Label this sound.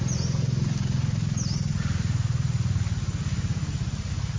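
outdoor ambience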